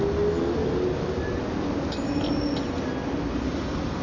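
Steady street traffic noise, with a faint engine hum that drops slightly in pitch in the first second.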